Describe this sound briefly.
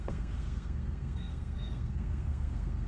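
Steady low outdoor rumble.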